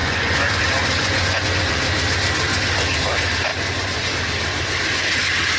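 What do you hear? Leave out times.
Amtrak GE Genesis diesel locomotive pulling out.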